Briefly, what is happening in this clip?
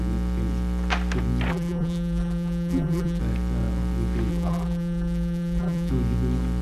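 Steady electrical mains hum with a ladder of overtones, with faint indistinct low talk underneath and a few sharp small clicks.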